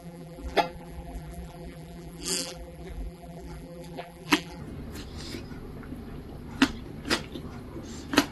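A person eating at close range: quiet chewing with a few short, sharp wet mouth sounds at irregular intervals, over a low steady hum.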